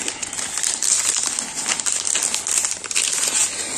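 A thin clear plastic bag crinkling and rustling as large cards are slid out of it and the bag is handled: an irregular run of small crackles.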